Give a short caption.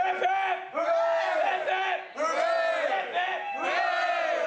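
A crowd of voices singing together in long, held notes, loud and rough.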